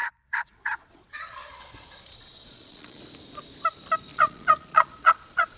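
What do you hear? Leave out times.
Turkey yelping on a mouth call.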